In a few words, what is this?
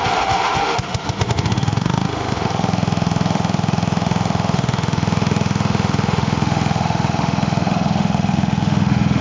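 lawn tractor engine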